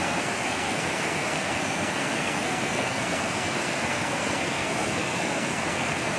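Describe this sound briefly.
Waterfall pouring down onto rocks with the stream rushing over the boulders below: a steady, even rush of water.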